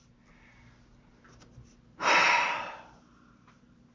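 A person's single audible sigh, a breathy exhale about two seconds in that fades out, with a few faint light ticks around it.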